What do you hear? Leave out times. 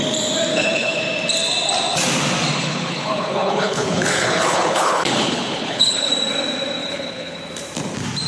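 Basketballs being dribbled on an indoor gym floor, a steady run of bounces echoing in a large hall, with short high sneaker squeaks and players' voices.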